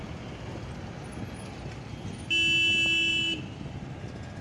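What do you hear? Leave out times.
Road and engine noise from a moving vehicle on a busy highway.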